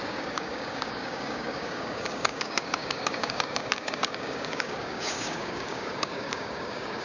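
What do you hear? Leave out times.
Small gas canister stove burning steadily under a metal camping mug, an even rushing noise from its flame.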